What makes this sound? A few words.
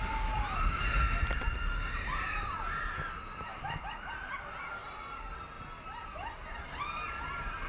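screaming riders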